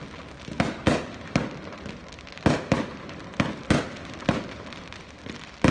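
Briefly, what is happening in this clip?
Fireworks display.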